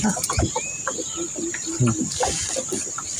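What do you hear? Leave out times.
Scattered light knocks and clicks of gear being handled aboard a small fishing boat, over a steady high hiss.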